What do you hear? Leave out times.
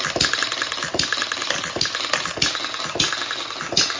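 Model hit-and-miss engine running.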